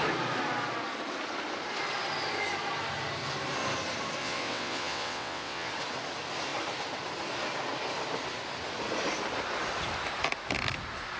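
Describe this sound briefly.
A train running on rails.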